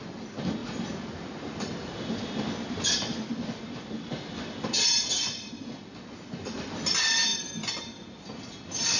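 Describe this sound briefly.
LHB passenger coaches rolling past on the track.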